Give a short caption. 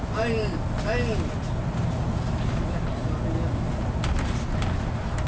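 Inside a moving bus: the engine's steady low drone and road noise, with frequent light rattles and clicks from the bodywork and fittings.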